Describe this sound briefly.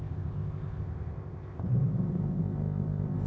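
Freightliner FLD120 Classic's diesel engine heard from inside the cab while the truck drives, a loud steady low drone.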